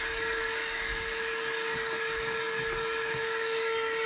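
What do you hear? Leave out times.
Handheld car vacuum cleaner running, a steady high-pitched motor whine with a rush of air as its nozzle is worked over a car's dashboard and air vents.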